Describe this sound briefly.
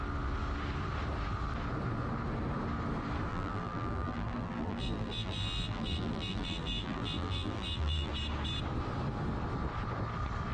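Yamaha MT-15's 155 cc single-cylinder engine accelerating through the gears.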